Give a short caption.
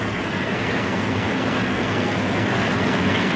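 Steady drone of aircraft engines.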